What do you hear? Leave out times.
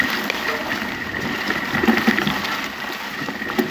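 Bicycle ridden along a leaf-covered forest path: tyres rolling over leaves and twigs, with frequent clicks and rattles from bumps and a faint steady high whine.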